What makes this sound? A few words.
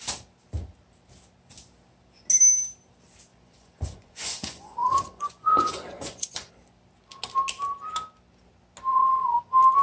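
whistling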